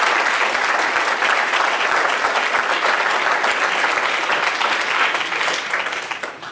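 An audience applauding with dense, steady clapping that dies away near the end.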